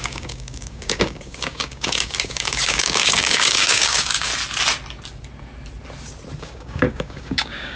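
Sealing tear strip of a new iPhone box being pulled off and crinkled: a crackling, tearing rustle for about three seconds in the middle, with a few sharp taps of the cardboard box being handled before and after.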